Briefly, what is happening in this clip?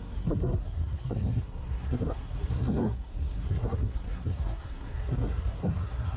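Wind buffeting the microphone of a road bike's camera on a fast descent: a steady low rush broken by irregular gusts.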